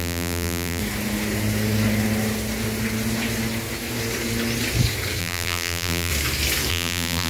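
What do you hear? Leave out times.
Outdoor ambience: a steady rushing hiss with scattered crackles and clicks.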